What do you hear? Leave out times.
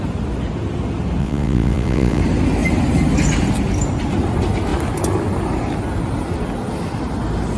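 City street traffic.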